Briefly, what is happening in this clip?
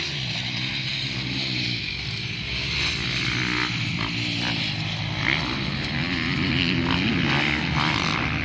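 Motocross motorcycles running on a dirt track, engines revving up and falling back over and over with throttle and gear changes.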